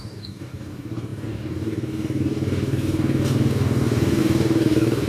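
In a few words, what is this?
whetstone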